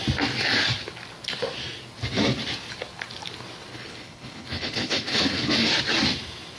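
Fork and knife clicking and scraping on a plate while pancakes are cut, with soft chewing and mouth sounds in between.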